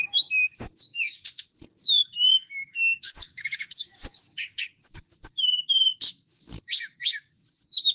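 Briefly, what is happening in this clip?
Hill blue flycatcher (sulingan gunung) singing a long, unbroken run of varied high whistled phrases, with quick rising and falling notes.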